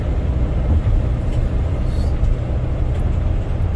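Steady low rumble of a van in motion heard from inside its cab: engine and road noise.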